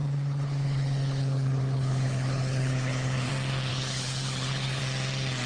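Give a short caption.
Turbocharged diesel engine of a John Deere Pro Farm pulling tractor on a pull.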